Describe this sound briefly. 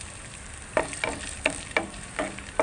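Raisins frying in hot ghee in a nonstick pan.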